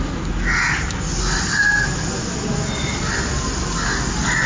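A series of short animal calls: one about a second in, another just under two seconds in, then several in quick succession in the last second and a half.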